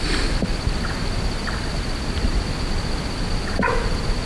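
Night insects trilling steadily at one high pitch, with a few soft knocks early on and a short sharper sound a little before the end.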